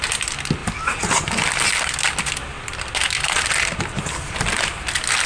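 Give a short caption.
Packaging crinkling and rustling in irregular crackles as six-piece packs of Colgate toothpaste are handled and counted.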